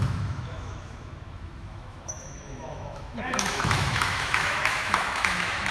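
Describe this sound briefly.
A basketball bouncing several separate times on a wooden gym floor.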